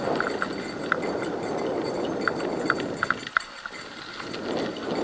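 Mountain bike rolling fast along a dirt trail: steady tyre noise with irregular light clicks and rattles from the bike, easing briefly about two-thirds of the way through.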